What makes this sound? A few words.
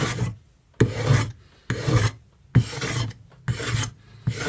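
card scraper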